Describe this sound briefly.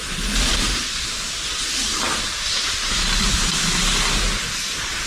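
A caver moving through a tight rock passage: heavy breathing and scuffing on rock, with a few sharp knocks of gear against stone and some low thumps.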